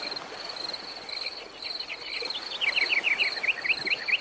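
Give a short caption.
Crickets chirping in a continuous, high, rapidly pulsing note. Short rattling trills from another animal break in several times and stand out above it.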